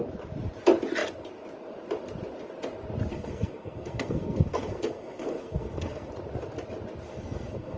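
Irregular clicks and knocks of hands working on the plastic casing and parts of an opened split air-conditioner indoor unit, over a faint steady hum.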